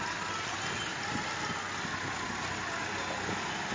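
Diesel farm tractors running as a line of them, each pulling a loaded trailer, drives past close by, a steady engine sound.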